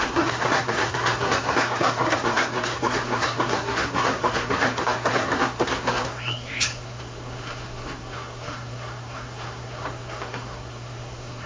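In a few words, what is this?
water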